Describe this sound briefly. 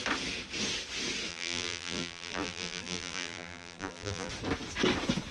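Hands rubbing and patting the textured fabric cover of a pillow, a steady scuffing hiss broken by soft pats.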